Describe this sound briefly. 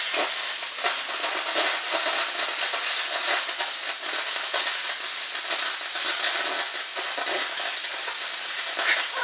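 Air carbon arc gouging on a steel forwarder blade: a continuous crackling hiss.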